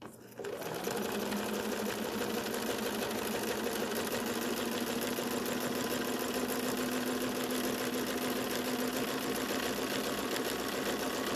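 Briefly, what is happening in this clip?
Sewing machine running fast and steadily, free-motion quilting through layered fabric with a spring-loaded darning foot.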